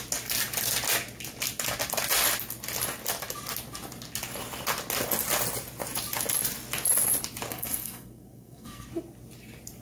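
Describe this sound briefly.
Clear plastic bag of Lego pieces crinkling as it is opened and handled, with small plastic bricks clicking and rattling onto a hard countertop.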